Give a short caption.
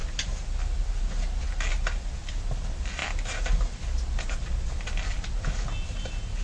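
Scattered clicks and taps of plastic and metal as gloved hands work the screwed-on plastic top cover off a Keil KL6050 gasoline chainsaw, over a steady low hum.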